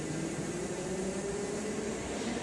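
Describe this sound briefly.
Metro train accelerating along the platform: wheels rumbling on the rails under a traction-motor whine that rises in pitch as it gathers speed, fading as the last car passes.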